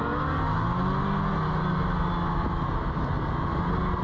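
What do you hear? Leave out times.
Snowmobile engine running steadily.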